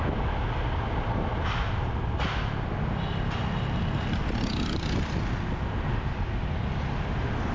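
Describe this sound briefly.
Motorcycle riding through city traffic: a steady low rumble of engine and road noise.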